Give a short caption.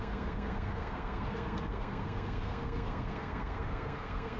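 Steady wind and road rumble on a moving bicycle's camera microphone while riding.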